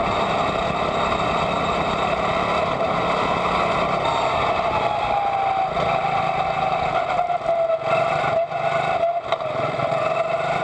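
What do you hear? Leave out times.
Quarter midget's single-cylinder Honda engine running hard at racing speed, heard from on board the car. The pitch holds mostly steady, dipping briefly a couple of times as the car lifts off for the turns.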